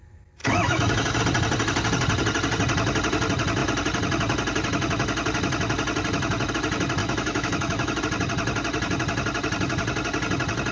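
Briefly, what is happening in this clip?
Ford 6.0 Powerstroke V8 diesel turning over on its starter, jumped directly at the battery with the key out, so it cranks steadily without firing.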